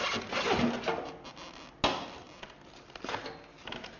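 Unboxing handling noises: packaging rustling and scraping for the first second and a half, a sharp knock about two seconds in, then a few lighter clicks as small accessories are set down on a metal table.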